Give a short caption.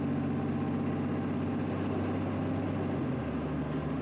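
Cummins ISM diesel engine of an MCI D4500CL coach heard from inside the passenger cabin, running under way.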